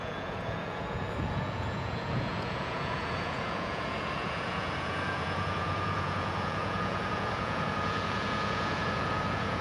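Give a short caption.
Class 66 diesel-electric locomotive running slowly toward the listener.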